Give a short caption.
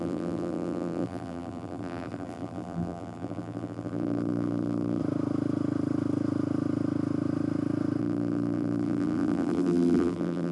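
Beta RR 125 supermoto's single-cylinder engine running under way, heard from the rider's position.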